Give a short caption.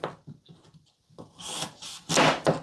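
Kitchen knife roll-cutting a raw carrot on a plastic cutting board.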